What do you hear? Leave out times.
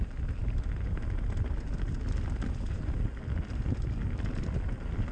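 Wind buffeting an action camera's microphone during a mountain bike descent, with the steady rumble of tyres on a wet, muddy trail and the rattle of the bike over rough ground.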